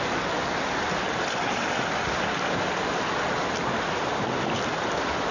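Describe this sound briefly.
Steady rush of flowing river water, with several short splashes and knocks as a slalom canoe is capsized and rolled back upright with a paddle.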